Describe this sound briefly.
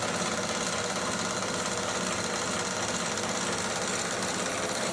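A 35mm motion picture projector mechanism, belt-driven by an electric motor through a leather belt, running fast with a rapid, steady mechanical rattle.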